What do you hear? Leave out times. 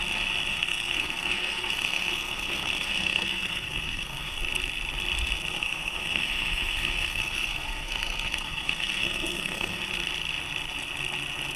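Steady hissing noise from inside a high-altitude balloon payload, strongest in a high band, with irregular low rumbles.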